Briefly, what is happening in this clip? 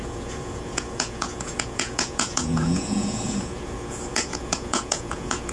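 Fingernails pressing the keys of a small plastic toy mobile phone: quick runs of sharp clicks, four to seven at a time, with short pauses between the runs.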